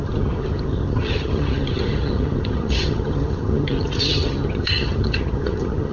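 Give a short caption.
Steady low hum of room noise, with a few faint, scattered clicks.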